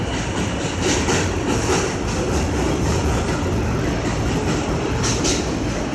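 New York City subway train running on elevated track, heard from inside the front car: a steady rumble of wheels and motors with a few sharp clacks as the wheels cross rail joints.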